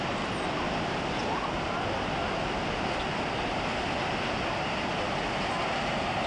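Ocean surf breaking on a rocky shore: a steady wash of noise with no break. Any seals on the rocks are drowned out by it.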